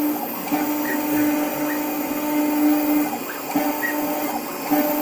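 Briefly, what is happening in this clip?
New Hermes Vanguard 4000 engraving machine running a job, its spinning diamond drag bit cutting into an anodized aluminum plate.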